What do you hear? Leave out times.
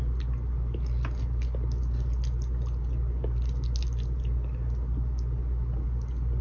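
A person chewing a mouthful of beef and broccoli, with scattered small clicks, over a steady low hum.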